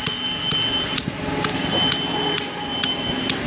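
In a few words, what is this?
mortar and pestle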